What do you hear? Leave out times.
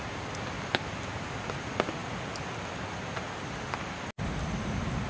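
Campfire logs burning, with a few sharp crackles and pops over a steady rushing hiss.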